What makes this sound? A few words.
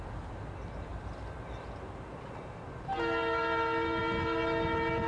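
train horn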